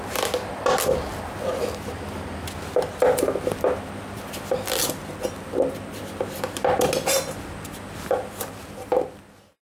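I.O.Shen chef's knife cutting through raw pumpkin and knocking on a plastic chopping board: a run of irregular sharp taps and clicks that cuts off suddenly near the end.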